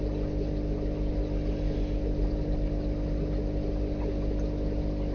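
Steady hum of aquarium equipment: a pump motor droning on a few fixed low tones, with water moving in the tank.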